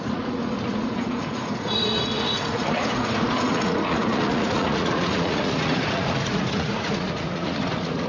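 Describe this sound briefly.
A three-wheeled auto-rickshaw passing close by on a dirt road.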